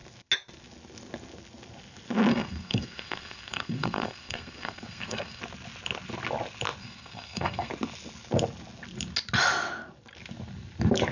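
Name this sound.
pouring beer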